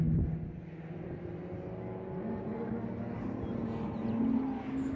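A car engine at racing speed on a track, its note climbing about two seconds in as it accelerates and then holding steady. A knock about half a second in.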